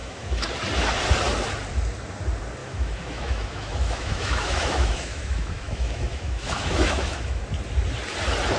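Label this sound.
waves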